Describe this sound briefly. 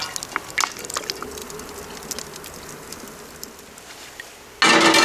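Cooking oil pouring into nonstick frying pans on a metal stovetop, with light clinks and taps of the pans and bottle.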